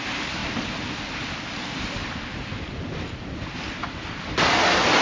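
Wind and rough sea rushing around a sailing catamaran under way in strong wind, with wind buffeting the microphone. About four and a half seconds in, the sound jumps suddenly to a louder, hissier rush.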